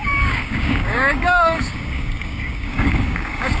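Small surf washing up a sandy beach, with wind on the microphone. A person's voice calls out briefly several times; the loudest call comes about one and a half seconds in.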